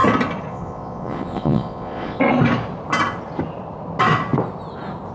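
Heavy steel 3D printer frame, built of 10 mm steel plate and 3 mm box section, knocking and clanking in a string of separate thuds as it is tilted and walked across wooden decking. The sharpest and loudest clank comes a little past the middle.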